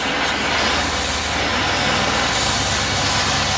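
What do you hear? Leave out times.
Oxy-fuel cutting torch hissing steadily as it cuts through the steel bumper mounts of a pickup frame.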